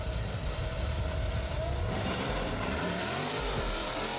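Two drag-racing street cars at the start line, engines revving hard, then launching at full throttle and accelerating away. Their engine pitch climbs and drops again as they shift up through the gears.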